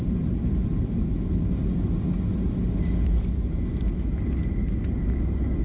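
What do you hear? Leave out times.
Cabin noise inside a Boeing 737-800 with CFM56 engines during final approach, touchdown and runway rollout: a steady low rumble of engines and airflow. Late on the rumble swells briefly, with a faint thin whine over it, as the jet rolls down the runway.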